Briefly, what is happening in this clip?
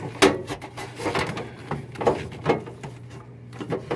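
A wire being handled and pulled through a bundle of cables and plastic loom: irregular rustling, scraping and clicking, over a steady low hum.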